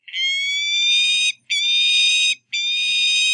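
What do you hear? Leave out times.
Recorded peregrine falcon calls.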